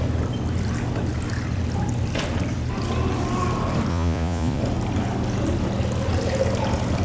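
Water poured from a ewer into the shell-shaped basin of a baptismal font, a steady trickling stream splashing into the water already in the bowl.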